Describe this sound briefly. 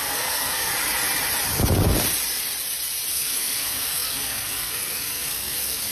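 Fiber laser tube cutting machine cutting a square metal pipe with a bevel head: a steady hiss of the cutting-gas jet, with a few louder gusts.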